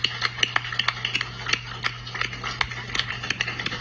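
Rapid, irregular clicking and tapping, several clicks a second, over a steady low hum.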